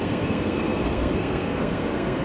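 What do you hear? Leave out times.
R160B subway train running along the track, heard from inside the car: a steady rumble of wheels on rail, with a faint high whine that comes and goes.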